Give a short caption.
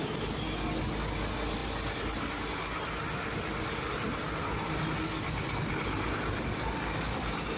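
Steady din of heavy diesel vehicles and plant machinery running, with a low engine rumble underneath.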